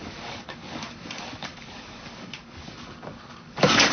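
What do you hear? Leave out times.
Small dogs moving about a pen: claws scuffling on a plastic sheet and a plastic tray, and cardboard pieces rustling and knocking.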